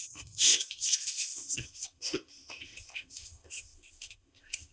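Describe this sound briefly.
Close-up mouth sounds of a person eating a masala-coated chicken leg: wet chewing and biting with many small clicks.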